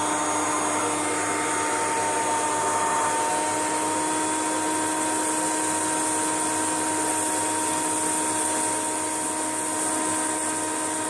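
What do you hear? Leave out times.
Kirby G6 upright vacuum running with its hose attachment: a steady motor whine over a high hiss of rushing air.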